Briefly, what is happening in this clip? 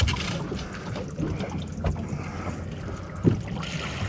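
Open-boat ambience: wind buffeting the microphone over a steady low hum, with a few soft knocks and handling sounds as a triggerfish is pressed onto a plastic measuring board.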